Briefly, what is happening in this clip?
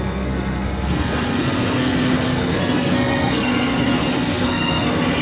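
Excavator diesel engine running steadily.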